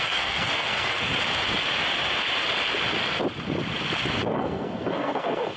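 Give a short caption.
Small waves breaking on a sandy beach, with wind on the microphone.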